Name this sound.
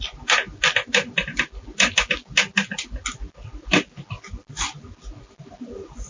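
kittens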